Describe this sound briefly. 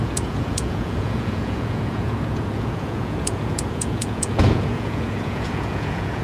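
Male Platypedia putnami cicada clicking its wings, its way of calling for a mate.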